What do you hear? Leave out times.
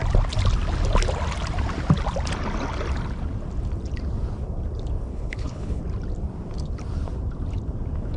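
Sea kayak being paddled on calm sea.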